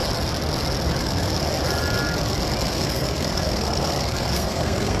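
Battery-powered Tomy plastic toy trains running on the layout's track: a steady high-pitched motor whine over the even hum of a busy exhibition hall.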